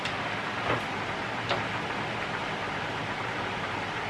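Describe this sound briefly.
Spatula and ladle stirring and scraping in a pot of simmering goulash.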